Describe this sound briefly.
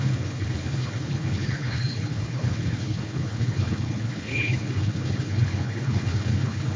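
A steady low background rumble with no clear change or events.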